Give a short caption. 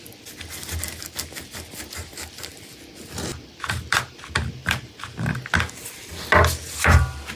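Hand work at a bench: irregular rustling, scraping and light knocks.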